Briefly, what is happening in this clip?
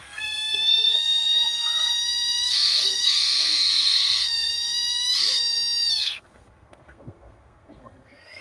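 A frog screaming: three high, squealing calls with short breaks between them.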